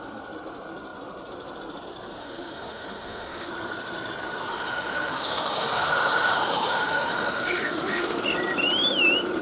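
A Roundhouse Lady Anne live steam garden-railway locomotive passing close by with its coaches. Its quick, even exhaust beats grow louder to a peak about five and a half seconds in, then fade as the coaches go by. A bird chirps briefly near the end.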